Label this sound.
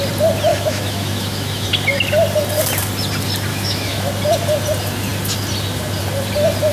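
dove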